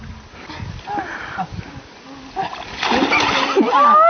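A person splashing into shallow muddy water as she falls backward, a burst of water noise about three seconds in, with a short cry as it ends.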